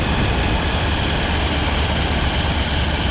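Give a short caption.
Weight-shift ultralight trike's pusher engine and propeller running steadily, with wind rushing over the wing-mounted camera.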